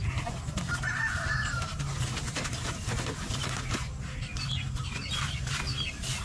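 Steady low rumble of wind on the microphone, with birds calling now and then and a longer call about one and a half seconds in. Through the middle and later part comes a run of clicks and knocks from a small hand cart rattling along a dirt track, with footsteps passing close.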